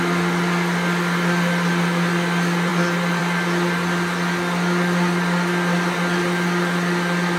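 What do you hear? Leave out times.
Cordless Milwaukee random-orbital (DA) sander running at a steady speed, its motor hum holding one pitch under the scrubbing of the sanding disc against a notched metal tube. The joint is being sanded clean ready for welding.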